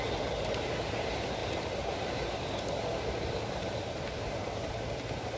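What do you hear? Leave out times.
G-scale model intermodal train of double-stack container well cars rolling past on garden track: the steady running noise of its wheels on the rails.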